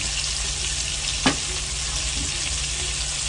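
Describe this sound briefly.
Flour-dredged lamb chops sizzling steadily in hot oil in a frying pan, with a few sharp clicks.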